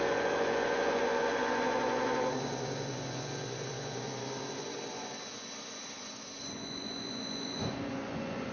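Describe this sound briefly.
Milling spindle of a FICEP Valiant CNC beam drill line cutting a steel beam flange: a loud, steady whine of several tones over a hiss of cutting noise.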